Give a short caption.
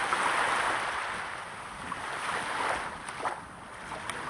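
Small waves breaking gently on a sandy shore, heard close up.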